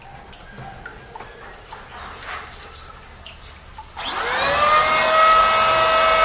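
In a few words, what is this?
paint spray gun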